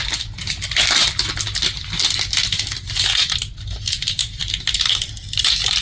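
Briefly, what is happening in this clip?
Foil trading-card booster pack wrappers crinkling and cards being flicked and laid onto piles on a playmat: a string of short, irregular rustles and taps.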